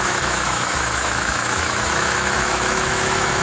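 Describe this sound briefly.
Handheld vacuum cleaner running steadily, its suction driving an inline-four LEGO vacuum engine whose plastic parts clatter as it spins.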